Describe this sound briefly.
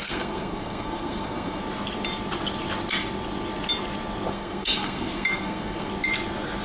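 A metal fork clinking against a ceramic bowl of noodles.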